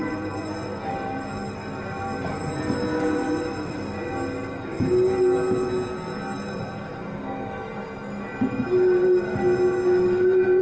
Český Krumlov, Tschechische Republik - Soundscape Atelier Egon Schiele Art Centrum (2)
Soundscape Atelier Egon Schiele Art Centrum (2), Široká 71, 38101 Český Krumlov
Český Krumlov, Czech Republic, 5 August 2012